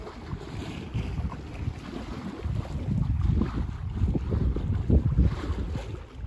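Gusty low rumble of wind on the microphone aboard a sailboat at sea, over the wash of the sea.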